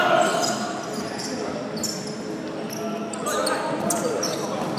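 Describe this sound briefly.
A basketball bouncing on an indoor court during play, with repeated sharp knocks of the ball and footfalls and players' voices calling out, all echoing in a large sports hall.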